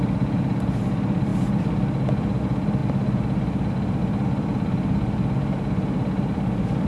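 Steady low background hum in a small room, even throughout, with a faint hiss above it.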